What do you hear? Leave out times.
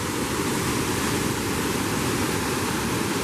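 River waterfall and rapids: white water pouring through a narrow rock gap and over boulders, a loud, steady rushing that never lets up.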